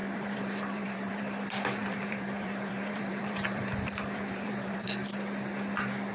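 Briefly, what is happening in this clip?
Hands working at a cardboard toy box insert, with scattered clicks and rustles as plastic packaging fasteners are pulled out.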